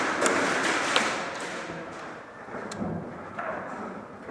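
Rustling and scuffing of gear close to the microphone for about two seconds, with three sharp cracks of airsoft play. The loudest crack comes about a second in, and the last comes near three seconds.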